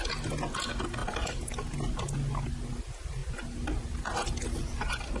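Scattered small clicks and rubbing as a crimped wire connector is worked onto a terminal inside a plastic project box, with the hands shifting the box and its wires.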